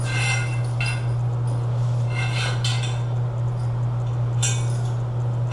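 Stainless steel grab bar and its loose flange covers clinking and ringing as it is handled, in a few short bursts about a second apart and once more near the end. A steady low hum runs underneath.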